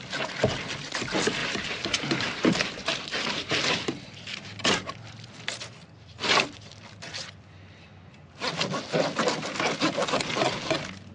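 A fillet knife slicing and scraping along a fish's backbone and through its rib bones and scaly skin, in runs of rasping strokes with short pauses between them.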